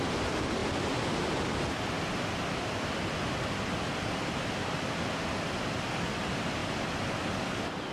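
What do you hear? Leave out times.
Steady rush of water from a waterfall and the rocky stream below it pouring over boulders.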